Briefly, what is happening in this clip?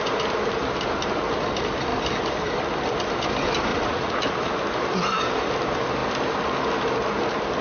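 Car driving along a road, heard from inside the cabin: steady road and tyre noise with engine hum, and scattered light clicks and knocks.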